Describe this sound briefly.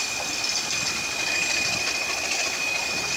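Freight train of ballast wagons running away down the track: a steady rumble of steel wheels on the rails as the rear of the train recedes.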